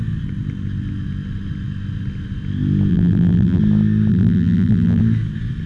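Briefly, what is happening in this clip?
Mutt Akita motorcycle's single-cylinder engine running through town, accelerating with rising revs several times and easing back to a lower steady run between pulls.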